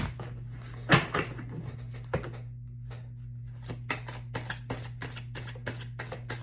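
A deck of oracle cards being shuffled by hand. A quick flutter of card edges comes at the start, then a couple of sharp card snaps, and near the end a steady run of soft card taps, about three or four a second.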